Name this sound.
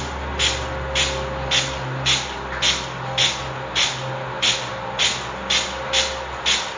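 spray bottle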